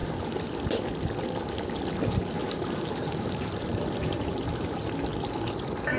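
Chicken curry bubbling steadily in a large pot over a wood fire, with one sharp click about half a second in.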